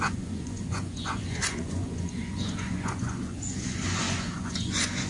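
Pen scratching faintly on paper in short, separate strokes as numbers are written by hand, over a low steady hum.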